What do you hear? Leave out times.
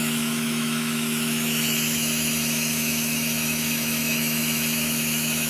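Fully automatic nylon cable tie machine running idle: a steady hum with a hiss over it, and no tie being fired.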